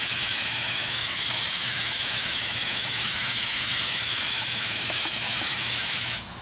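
Water spraying steadily from a hose watering wand's shower head onto soil, cutting off suddenly near the end.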